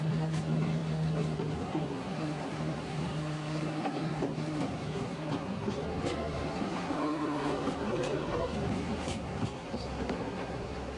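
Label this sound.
steam train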